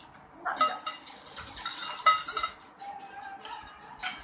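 Cutlery clinking and scraping against a plate or bowl in short, irregular clicks.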